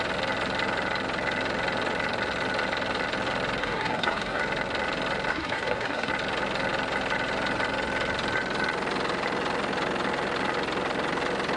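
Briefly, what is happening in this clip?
Inboard marine diesel engine idling steadily, heard close with the engine hatch open. It is running out of the water on cooling water fed in through a hose, just after an oil change.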